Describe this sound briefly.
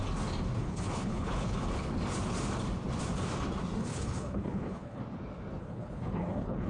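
A tram running along its rails with a steady rumble.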